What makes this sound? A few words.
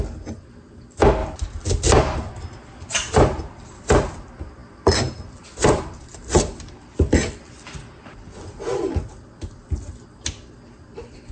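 cleaver chopping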